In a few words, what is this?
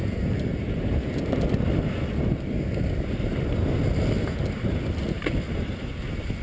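mountain bike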